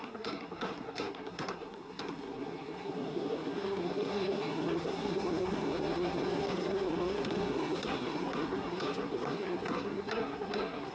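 Power hammer striking a glowing billet of stacked broken-sword tiles, forge welding it, in repeated blows about two to three a second. The machine runs between the blows, and there are fewer strikes in the middle.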